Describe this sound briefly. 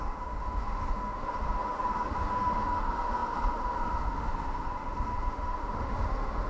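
Electric motorbike's motor whining steadily at cruising speed, a near-constant tone with overtones, over a low rumble of wind on the camera microphone.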